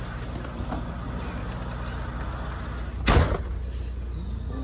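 A semi truck's cab door slams shut once, about three seconds in, over the steady hum of the truck's idling diesel engine.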